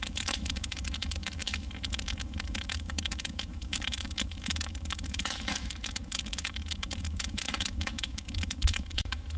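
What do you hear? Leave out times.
Wood campfire crackling, with many irregular sharp pops and cracks of varying loudness.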